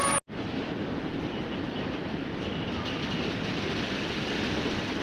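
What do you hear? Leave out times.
Freight train of tank wagons rolling past at a station, a steady rumble of wheels on rails.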